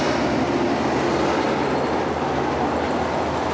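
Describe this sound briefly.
Heavy diesel road trucks hauling oversize loads pass slowly, giving a steady low engine drone. Its pitch shifts a few times as different trucks go by.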